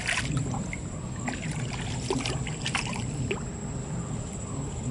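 Wet mud and shallow water squelching and sloshing in small irregular clicks as an arm digs down into a mudskipper burrow, over a steady low rumble.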